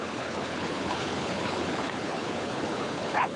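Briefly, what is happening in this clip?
Ocean surf: small waves breaking and washing up a sandy beach in a steady rush that slowly swells and eases. About a dozen short, sharp, high-pitched animal calls sound through the first two-thirds.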